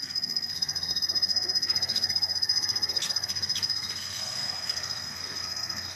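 Crickets chirping in a steady, high-pitched pulsing trill that grows a little louder in the middle.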